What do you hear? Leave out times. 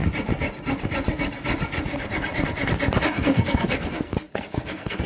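Fretsaw cutting by hand into a wooden strip: rapid rasping back-and-forth strokes as the blade saws out a notch.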